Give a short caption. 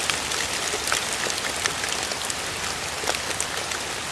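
Steady rain falling.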